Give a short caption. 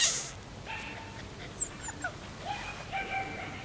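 German Shepherd puppies whining and yipping. Short high whimpers come first.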